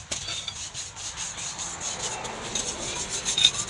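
Rasping, scraping metal-on-charcoal sound with a single knock about a third of a second in. The scraping grows faster and brighter near the end as a steel leaf-spring blank is pushed into a charcoal forge fire with tongs.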